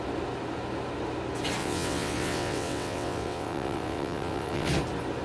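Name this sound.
water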